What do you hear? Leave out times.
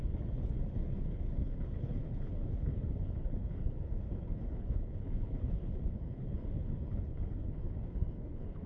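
Steady wind rushing over the microphone of a camera mounted on a hang glider in flight, with faint steady tones above it.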